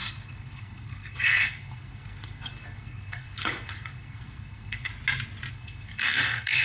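Scattered small clicks, scrapes and light knocks of hands handling an ASUS GTX 1070 Turbo's plastic blower shroud and circuit board while plugging the fan cable into the board. The loudest few come close together about six seconds in.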